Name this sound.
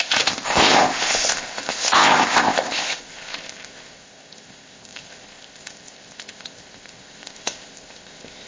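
breaking sticks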